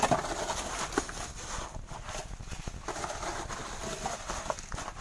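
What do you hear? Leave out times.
Sand and gravel being worked by hand: a hoe scraping into the volcanic sand and a wire sieve shaken over a wheelbarrow, with stones rattling on the mesh. The scrapes and rattles come irregularly.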